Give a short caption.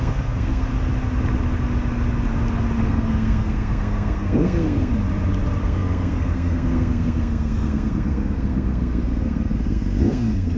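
Motorcycle engine heard from the rider's seat while riding in traffic, with wind and road noise. The pitch climbs and falls with the throttle.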